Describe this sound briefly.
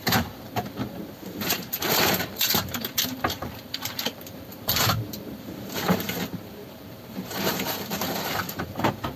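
Rummaging through a plastic bag: irregular rustling with scattered clicks and small knocks as items are handled.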